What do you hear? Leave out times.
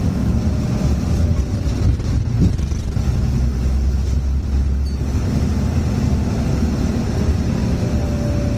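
Scania N94UB single-deck bus engine and automatic driveline running under way, heard from inside the passenger saloon.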